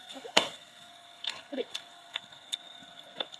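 Halved tender green coconuts being handled and set down on concrete: one sharp knock about half a second in, then a few lighter clicks and taps.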